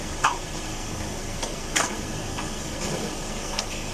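A few light clicks and taps of parts being handled in a car's stripped front end, four or so spread over a few seconds, the loudest about two seconds in, over steady background noise.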